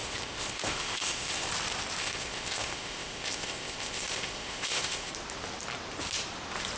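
Footsteps on a dry forest floor: irregular crunches and sharp snaps of dry leaves, needles and twigs underfoot, some much louder than others.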